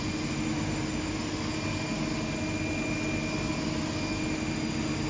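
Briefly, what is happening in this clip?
Steady hum and whine of CNC machine tools running in a machining shop, with several steady high tones over a constant noise.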